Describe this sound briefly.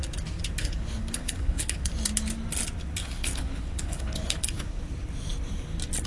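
Socket ratchet clicking in short irregular runs while small 10 mm bolts on a Subaru EJ25 thermostat housing are snugged down.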